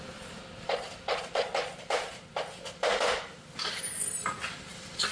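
Chalk writing on a blackboard: a string of faint, brief taps and scrapes, most of them in the first half.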